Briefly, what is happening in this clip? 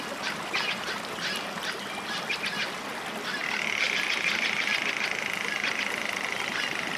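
Animal calls.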